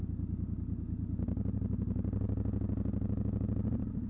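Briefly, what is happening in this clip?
Triumph Scrambler 1200 XC's 1200 cc parallel-twin engine and exhaust under way in town traffic.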